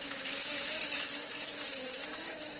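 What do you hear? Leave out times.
Whine of the MST CFX-W RC crawler's brushed 550 electric motor and gears as it creeps along, the pitch wavering with the throttle. Dry leaves crackle and rustle under the tyres.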